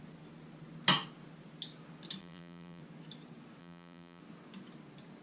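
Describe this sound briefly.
Scattered metal clinks and taps of a wrench on an outboard's carburetor mounting bolts, about ten in all.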